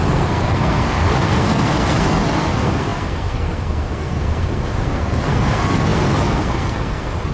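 Steady hiss of background noise that swells twice into a soft rush, about one and a half seconds in and again about five and a half seconds in.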